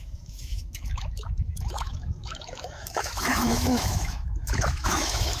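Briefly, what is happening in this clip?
Sea water sloshing and splashing in several surges.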